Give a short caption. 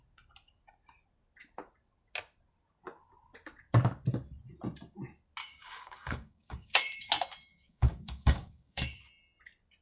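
Hand disassembly of a petrol brushcutter engine: irregular clicks and taps of a screwdriver and hex key working screws, with plastic and metal parts knocking as they are handled and set down, and a few heavier thuds.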